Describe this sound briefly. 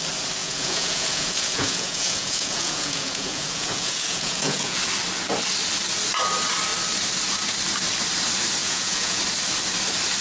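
Beef fat, steak and bean sprouts sizzling on a hot steel griddle and on cast-iron sizzle platters, a steady hiss broken by sharp clicks of metal tongs now and then.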